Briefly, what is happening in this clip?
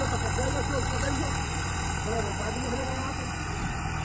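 Swaraj 744 XT tractor's three-cylinder diesel engine running steadily under load while driving a rotavator through the soil.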